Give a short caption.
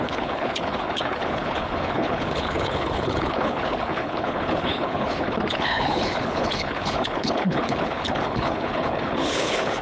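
Steady rain on the car's roof, heard from inside the car, with scattered sharp drop ticks.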